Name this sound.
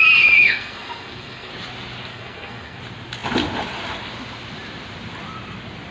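child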